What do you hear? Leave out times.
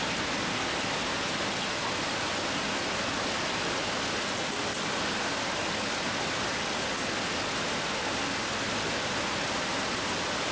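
Heavy downpour of rain beating on roofs, spruce branches and pavement.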